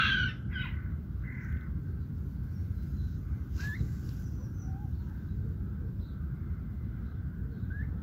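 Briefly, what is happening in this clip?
Turkeys calling.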